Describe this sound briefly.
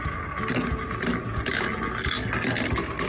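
Marbles rolling and clattering down a plastic Quercetti marble run, with a quick, irregular run of clicks and rattles as they knock through the tracks, funnels and bowls.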